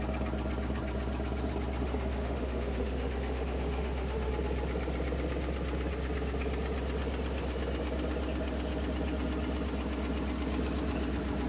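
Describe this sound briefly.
1972 Ford F-350 wrecker's engine idling steadily.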